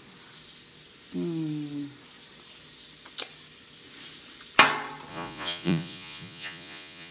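Metal utensil clinking against a ceramic bowl while eating, with a sharp clink about four and a half seconds in as the loudest sound and two more just after. A short hummed "mmm" of approval about a second in, over a faint steady hiss.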